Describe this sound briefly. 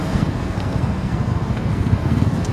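Road traffic: running motor vehicle engines and passing cars and motorcycles over a steady rumble.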